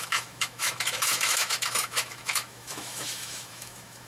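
Cellophane plastic wrap crinkling over a clay sculpture: a quick run of crackles for about two and a half seconds, loudest in the middle, then a softer rustle.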